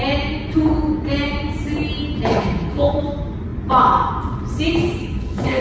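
Speech only: a voice talking in short phrases.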